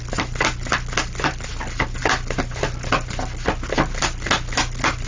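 A tarot deck being shuffled by hand, the cards snapping against each other in a steady run of quick, sharp clicks, about three or four a second.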